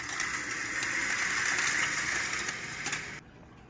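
Vertical window blinds being drawn open, the slats clattering and sliding along the track in one continuous pull of about three seconds that stops suddenly.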